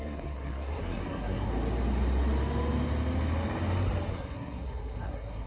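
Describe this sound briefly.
A Mack LEU garbage truck's natural-gas engine idling with a steady hum while bulk trash is thrown into its side hopper, with sharp thumps and clunks.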